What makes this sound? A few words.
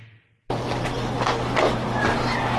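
whoosh effect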